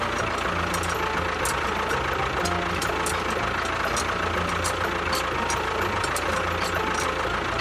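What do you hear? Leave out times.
A motor running steadily, with a dense crackle of sharp clicks throughout.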